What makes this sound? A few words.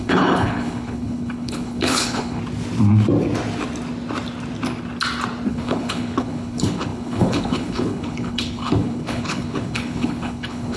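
eating crab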